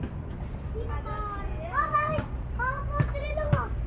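Children shouting and calling out to each other while playing in the street, their high voices starting about a second in and loudest around the middle. A steady low rumble runs underneath.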